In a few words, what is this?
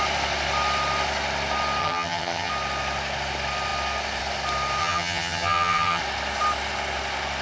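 tractor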